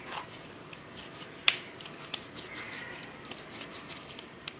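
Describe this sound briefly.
Soft dough being kneaded by hand in a steel plate: quiet handling of the dough with a few sharp clicks and taps against the steel.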